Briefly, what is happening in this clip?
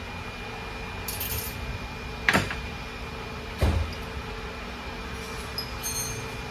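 Hand tools clinking and clanking against a truck transmission's case and stand as a mechanic works wrenches on its bolts.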